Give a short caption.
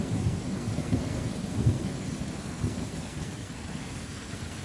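Heavy rain pouring steadily.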